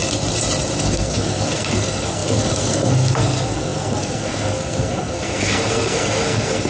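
Rice and onion sizzling in hot oil in a stainless steel saucepan, stirred with a wooden spoon at first; the stirring stops and the steady sizzle goes on. The rice is being toasted until the grains turn translucent, the first stage of a rice pilaf.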